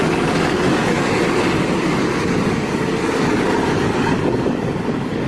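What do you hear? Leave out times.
JCB 3DX backhoe loader's diesel engine running under load as the front bucket pushes and levels loose soil.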